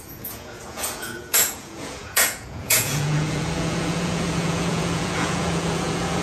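Three clicks of a wall switch panel, then a kitchen chimney hood's fan motor starts a little after two and a half seconds in and runs with a steady hum.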